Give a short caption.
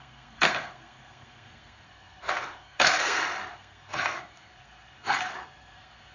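A Lehner 3060/6 brushless motor on a 1/5-scale electric RC car jerks the drivetrain with a violent click each time the throttle is blipped: about eleven sharp jolts at irregular intervals, each dying away quickly. The harsh hit comes from the MGM ESC's minimal starting power (P83) being set too high.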